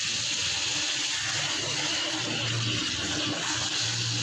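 Water from a garden hose spray nozzle jetting into a partly filled plastic bucket: a steady hiss and splash.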